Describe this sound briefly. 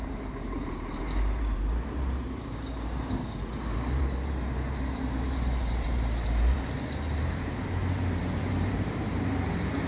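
Diesel engine of a Scania P truck running at idle: a steady low rumble.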